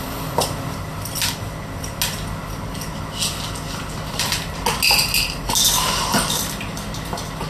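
Dry cat kibble clattering in a plastic puzzle feeder as it is put in and pawed out by a cat: scattered small clicks and rattles, busiest and loudest about halfway through.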